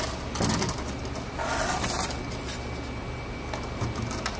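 A quarter-inch panel being handled and slid along the track of an aluminum extrusion sliding-door frame: a short clatter about half a second in, then a brief scraping swish around two seconds in, with light ticks, over a low steady hum.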